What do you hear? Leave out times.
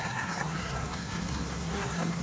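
Floodwater sloshing and splashing as someone wades through a flooded street, with many small irregular splashes over a steady wash of water, and a low rumble of wind on the microphone.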